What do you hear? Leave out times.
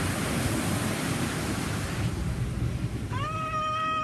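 Automatic car wash heard from inside the car: a steady low rumble of machinery and water on the body.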